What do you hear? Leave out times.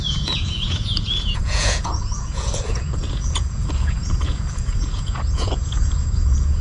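Close-up chewing and crunching of food.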